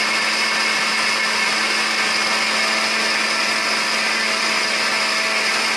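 Electric countertop blender running at a steady speed, grinding soaked soybeans with water for soy milk; the motor gives an even whine that does not change.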